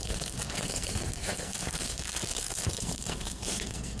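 Clear plastic shrink wrap crinkling and tearing as it is peeled off a new sketchbook, a dense run of small crackles.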